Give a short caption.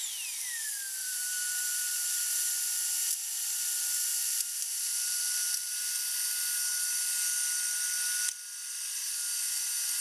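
Karsten Gintschel "Tornado" model steam turbine running with a steady high-pitched whine over a constant hiss of steam.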